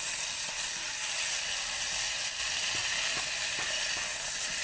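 Fresh flat beans sizzling steadily in hot mustard oil in a steel kadhai, with a few light clicks of the spatula.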